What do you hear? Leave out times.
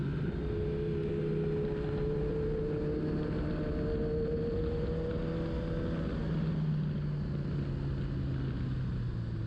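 Motorcycle engine running and pulling through the revs, its pitch rising on the throttle and falling as it eases off.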